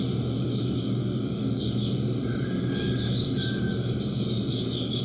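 Steady background noise with a low hum and faint, short high chirps repeating throughout; a brief faint whistle-like tone sounds about two and a half seconds in.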